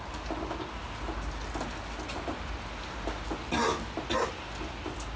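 A man coughing: two hard, short coughs about three and a half seconds in, half a second apart. It is a smoker's cough, from a heavy cigarette smoker.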